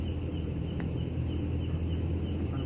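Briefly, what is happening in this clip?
Night insects calling steadily, a high continuous trill with a regular chirping beneath it, over a low steady hum. A few sharp cracks from the burning wood fire.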